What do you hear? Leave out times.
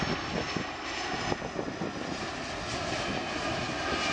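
Jet airliner on final approach, its turbofan engines giving a steady rumble and whine.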